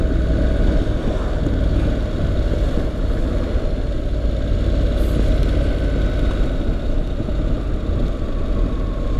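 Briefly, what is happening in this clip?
Honda NC750X's parallel-twin engine and road noise while riding at a steady speed, heard as a continuous low rumble.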